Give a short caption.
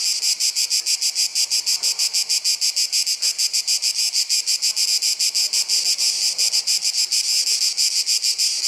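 Dense chorus of summer insects: a loud, high-pitched drone that pulses rapidly and evenly without a break.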